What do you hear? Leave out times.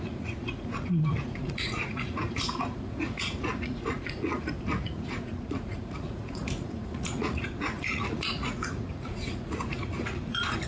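Close-miked wet chewing and lip smacking of soft udon noodles and egg-battered jeon in a spicy kimchi broth.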